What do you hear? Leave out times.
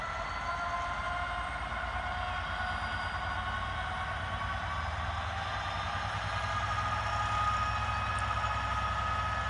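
Class 66 locomotive's two-stroke EMD V12 diesel working hard as it struggles and thrashes away with a 3000-tonne steel train.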